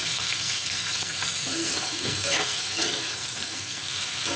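Sliced tinda (round gourd) sizzling in hot oil in a kadhai, stirred with a metal spatula that scrapes the pan now and then.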